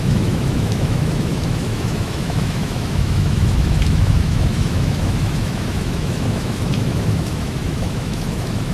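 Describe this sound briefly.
Light rain falling softly on a window, a steady hiss dotted with single drop ticks.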